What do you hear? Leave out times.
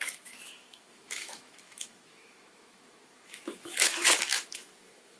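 Hands handling a sneaker over its box: a few faint scuffs and rustles.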